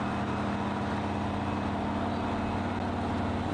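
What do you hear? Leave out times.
Pickup truck engine running steadily.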